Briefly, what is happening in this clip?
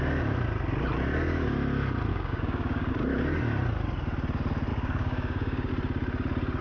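KTM enduro dirt bike engine revving hard under load on a rocky hill climb, its pitch rising and falling with the throttle.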